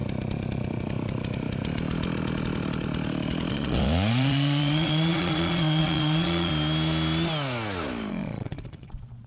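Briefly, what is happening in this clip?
Stihl two-stroke chainsaw idling, blipped a few times.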